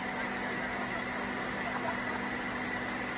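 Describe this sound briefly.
Steady drone of running factory machinery: dense, unchanging noise with a low hum and a higher whine held constant throughout.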